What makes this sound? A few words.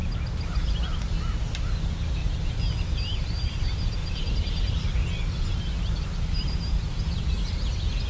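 bird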